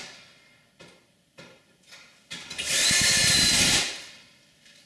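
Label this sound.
cordless drill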